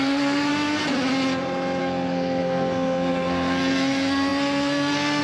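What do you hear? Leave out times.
Aston Martin DBR9's V12 race engine running hard on track.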